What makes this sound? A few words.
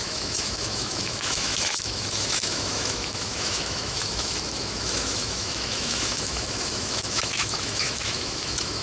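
chicken carcass handling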